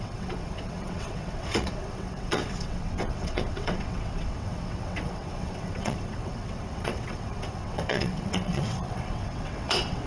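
Scattered light clicks and taps, a few seconds apart and the sharpest about two seconds in and near the end, from hand work at the raised rear liftgate of a Jeep Cherokee XJ. A faint low hum runs underneath.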